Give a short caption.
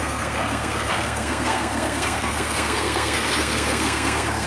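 Tractor-powered drum-type paddy thresher running with a steady, loud mechanical din and a constant low engine hum.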